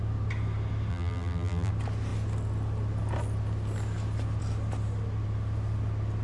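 Kawasaki motorcycle engine idling steadily with a low, even rumble and a few small clicks.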